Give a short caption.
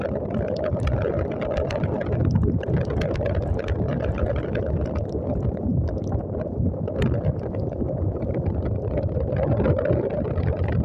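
Motorcycle riding on a wet road in the rain: a steady rush of wind over the microphone mixed with the engine and wet-road noise, with scattered sharp ticks.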